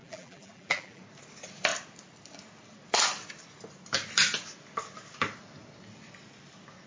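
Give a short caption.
Kitchen dishes and utensils handled: scattered separate clinks and knocks.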